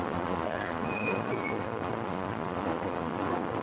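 Steady background din of noise with no voice, and a faint brief high chirp about a second in.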